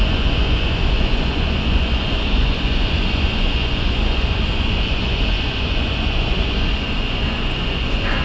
At the main station of Hagen at the tracks daytimes on a fresh, windy day.
You can listen to a general atmosphere of the track situation reverbing under a glass roof. An airy permanent noise, announces, suitcases rolling by. At the end the sound of tape being ripped by a man who repairs his trolley.
soundmap d - topographic field recordings and socail ambiencs